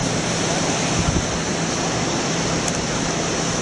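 Steady wash of surf breaking on a beach, mixed with wind on the microphone, over a low steady hum.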